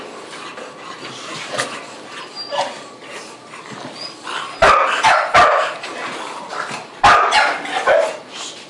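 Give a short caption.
Two bulldog-type dogs, one of them a shorty bull, barking in quick bursts as they play.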